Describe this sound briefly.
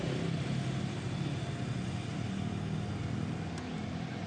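Steady low drone of an engine running.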